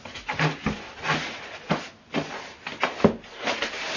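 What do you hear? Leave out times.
Cardboard box and polystyrene foam packing being handled: a string of light knocks and rustles.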